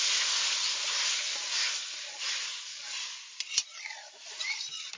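Watery ground mustard paste added to hot oil and fried tomatoes in a cooking pan, sizzling loudly. The sizzle dies down over the next few seconds and stops near the end, with a single click of a utensil about four seconds in.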